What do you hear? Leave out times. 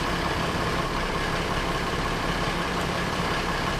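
Fishing boat's engine idling steadily.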